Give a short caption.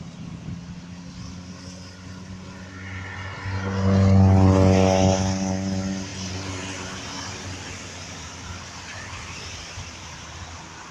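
A car driving on a wet road, heard from inside, with steady road and tyre noise.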